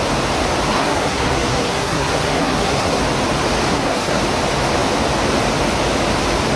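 Steady, even rush of churning water from a ship's wake, fading out at the very end.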